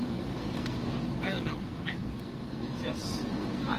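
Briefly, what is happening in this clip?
Car interior noise while driving: a steady engine and road hum.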